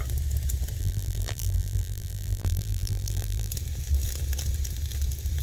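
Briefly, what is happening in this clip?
Wood fire crackling and sizzling in a stone fireplace, with meat roasting on sticks beside the flames, over a steady low rumble. Frequent sharp pops.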